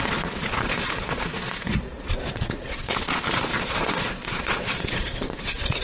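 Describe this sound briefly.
Blue-green dyed gym chalk being crushed and crumbled in bare hands over a pile of loose chalk powder: irregular sharp crackles and crunches over a soft powdery rustle.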